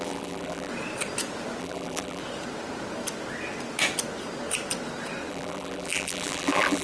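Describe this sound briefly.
A few small clicks and brief rustles as metal zipper sliders are threaded onto a zipper tape.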